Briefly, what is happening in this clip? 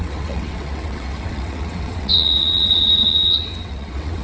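JR Shikoku 6000 series electric train starting slowly out of the station over a steady low rumble. Two high-pitched wheel squeals.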